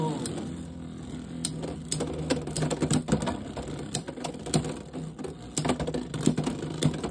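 Two Beyblade X spinning tops, Helm Knight and Dagger Drawn, whirring steadily on the plastic floor of a Beyblade X stadium, with irregular sharp clicks and clacks as they strike each other and the stadium rail.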